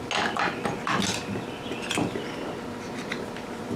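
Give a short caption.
Scattered small clicks and clatters of hands working on a Husqvarna 55 chainsaw, seating the pull cord in its recoil starter.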